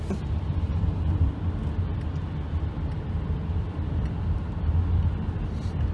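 Steady low rumble of a car's engine and tyres on wet pavement, heard inside the cabin while driving.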